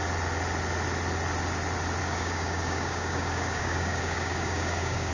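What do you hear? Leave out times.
A motorboat's engine running steadily under way.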